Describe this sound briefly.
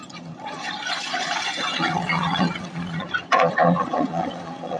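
Hyundai 210 crawler excavator digging into a pile of broken quarry rock: a steady diesel engine hum under the clatter and grinding of stones as the bucket scoops and lifts.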